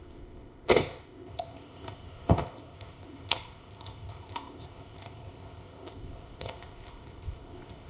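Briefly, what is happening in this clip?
Irregular sharp clicks and clinks of cylindrical LiFePO4 cells, their metal tabs and plastic holders being handled and knocked together while the pack is taken apart.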